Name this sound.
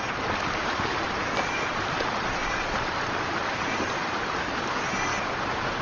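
creek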